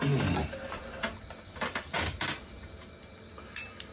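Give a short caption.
A string of sharp clicks and knocks as a small handheld torch is picked up and handled over the table.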